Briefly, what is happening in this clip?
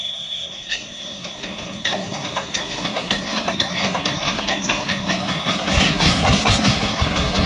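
Diesel engine of a mobile circular sawmill being started: a run of quickening clicks and knocks.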